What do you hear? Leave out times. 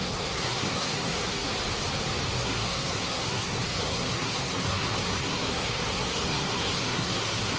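Heavy rain falling steadily, an even hiss without letup.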